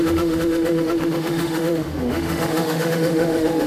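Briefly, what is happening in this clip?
Motorcycle engines running loud and steady, revved again and again in the later part so the pitch rises and falls in quick waves.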